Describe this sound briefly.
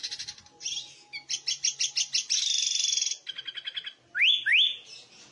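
Sooty-headed bulbul singing vigorously: fast runs of rising whistled notes mixed with chattering stretches, in phrases broken by short pauses.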